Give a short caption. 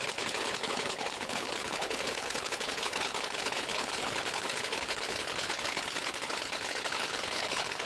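Many paintball markers firing at once in dense, continuous rapid fire: an unbroken crackle of overlapping shots.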